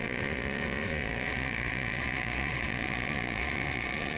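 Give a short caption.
2007 Ducati Monster S4RS's L-twin engine with a Termignoni exhaust, running under way.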